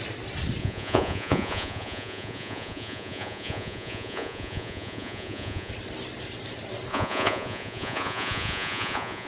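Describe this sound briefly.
A measuring cup scooping and scraping a noodle mixture out of a large stainless-steel mixing bowl, with clattering knocks as portions are tipped into aluminium foil pans.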